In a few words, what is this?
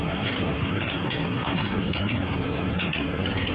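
keyboard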